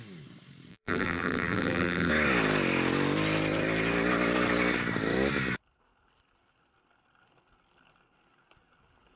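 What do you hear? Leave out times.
Engine revving hard in two loud bursts.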